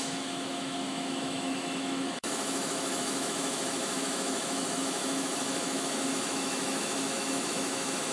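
Large boring mill cutting a bore with a Sandvik damped boring bar and finishing head: a steady machine hum with a held tone. The sound cuts out briefly about two seconds in, then carries on the same.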